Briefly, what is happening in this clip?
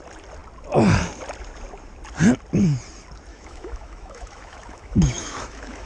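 Swimmers stroking hard against a river current.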